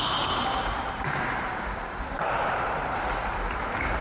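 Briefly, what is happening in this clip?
Futsal ball struck and bouncing on a hard sports-hall floor.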